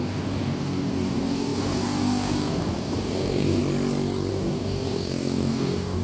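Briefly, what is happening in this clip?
Several quarter midget race cars with Briggs & Stratton Animal single-cylinder four-stroke engines running at racing speed together, a steady mix of engine notes rising and falling in pitch as the cars lap the track.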